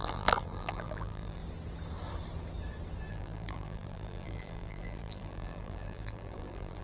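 Steady high-pitched insect drone from the summer woods over a low rumble, with a few faint clicks near the start.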